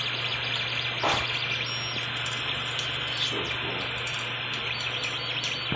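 Tevo Tornado 3D printer running mid-print, a steady hum with a couple of light clicks, cutting off suddenly near the end.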